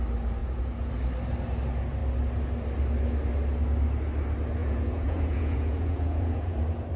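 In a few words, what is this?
vehicle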